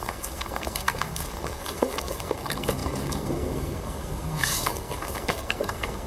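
Pug licking and smacking its lips over and over: a steady run of irregular wet clicks and smacks.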